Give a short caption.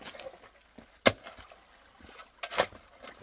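Metal shovel digging in a shallow, stony stream bed: irregular sharp clanks as the blade strikes stones.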